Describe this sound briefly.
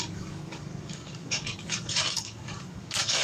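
Tape being pulled off the roll and wound around the handle of a home-made wire snake catcher, in short, irregular crackling rips.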